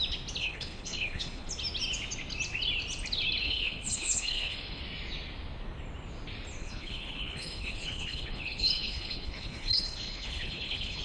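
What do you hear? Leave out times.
Small birds chirping and calling throughout.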